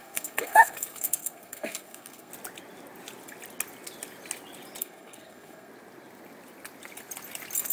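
Flat-coated retriever puppy splashing and pawing in a muddy rain puddle: scattered splashes and patters of water, busiest in the first two seconds and again near the end, with a brief high whine about a second in.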